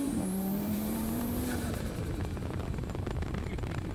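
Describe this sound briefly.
Audi RS3's turbocharged 2.5-litre five-cylinder, heard through an Integrated Engineering intake, accelerating hard with a rising turbo whistle over the engine note.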